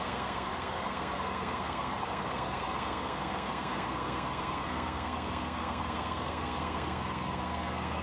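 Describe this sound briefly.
P-51D Mustang's Packard Merlin V-12 engine running steadily in flight.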